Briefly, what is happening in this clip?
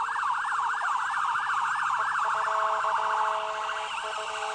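Fire engine sirens: a slow rising-and-falling wail together with a fast yelp, broken by several loud horn blasts, as the engine passes.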